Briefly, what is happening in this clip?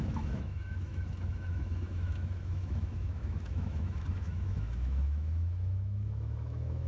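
Cabin noise of a Cessna Hawk XP: the engine and propeller drone steadily during the approach and landing roll.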